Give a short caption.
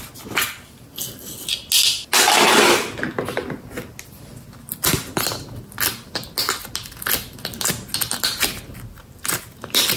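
Hands handling plastic makeup cases and slime: clicks and knocks of plastic compacts being opened and tipped out, with crinkling and scraping.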